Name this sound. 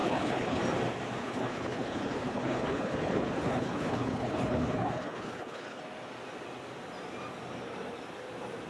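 freight train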